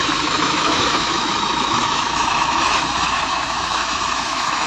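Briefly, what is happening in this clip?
Maruti Suzuki Swift hatchback driving slowly over a dirt field, heard from outside.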